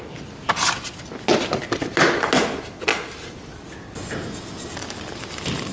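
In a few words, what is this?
clicks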